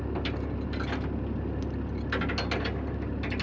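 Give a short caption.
Semi truck's diesel engine idling steadily, with chains clinking and clanking in scattered bursts as a dozer blade is chained down to a lowboy trailer.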